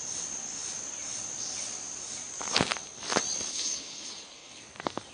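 Forest insects calling: a steady high-pitched whine that cuts off suddenly about two and a half seconds in, over a fainter pulsing chirr. A few footsteps on dry leaf litter, two sharper ones near the middle and lighter ones near the end.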